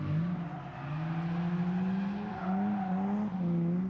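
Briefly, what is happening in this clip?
A C5 Corvette's 5.7-litre LS1 V8 revving up and down again and again through drift slides, with the rear tyres squealing and skidding on the pavement.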